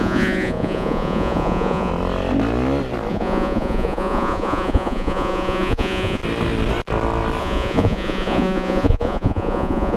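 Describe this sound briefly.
Off-road vehicle engine being ridden, its pitch rising and falling again and again as it is revved and shifted.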